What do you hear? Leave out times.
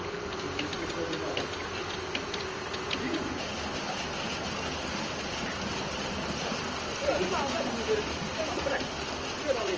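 Indistinct voices of several people talking at a distance over a steady background hiss.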